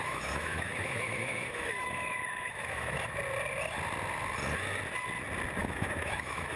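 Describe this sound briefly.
Electric RC car's brushless motor and drivetrain whining, the pitch rising and falling with the throttle over tyre and road noise, heard from on board the car.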